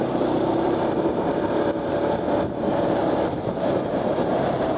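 Motorcycle running steadily while riding along the road, its engine under an even rushing noise.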